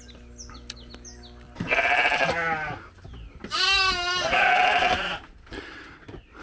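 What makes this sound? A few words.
sheep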